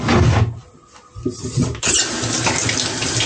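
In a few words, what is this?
kitchen sink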